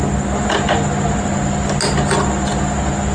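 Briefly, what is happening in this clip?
Small metal clicks and clinks as a screwdriver works the feed-dog screws of a sewing machine and the loosened feed dog is handled. There are a few sharp ticks.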